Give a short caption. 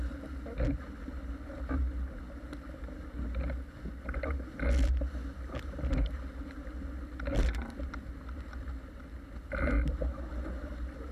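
Paper Tiger catamaran hull planing fast through chop: water rushing and spraying along the hull.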